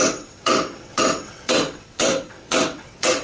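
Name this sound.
hammer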